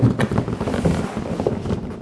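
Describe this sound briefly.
Hands prying and pulling at the tight-fitting lid of a cardboard laptop box: continuous scraping and rubbing of cardboard, with a few sharp clicks and knocks as the box is gripped and shifted.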